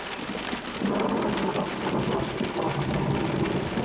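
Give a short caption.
Thunderstorm.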